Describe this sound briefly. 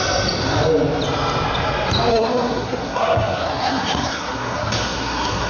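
Basketball bouncing on a hardwood gym floor during play, a few sharp thuds standing out.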